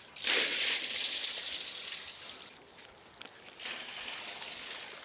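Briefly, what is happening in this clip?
Rainwater pouring out of a flexible plastic temporary downpipe and splashing down into an open manhole chamber.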